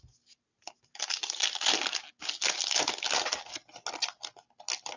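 Foil wrapper of a 2020 Donruss Football trading-card pack being torn open and crinkled by hand: about a second in, a couple of seconds of dense crackling as it tears, then scattered short crinkles.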